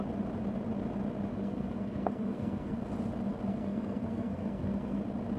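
A vehicle engine idling with a steady low hum. A short spoken word comes right at the start.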